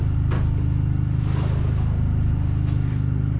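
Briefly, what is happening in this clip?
Portable generator engine running steadily, a low even hum, with a few brief rustles of clothing being handled.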